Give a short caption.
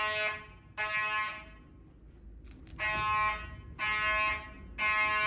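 FCI mechanical fire alarm horns sounding the temporal-three evacuation pattern.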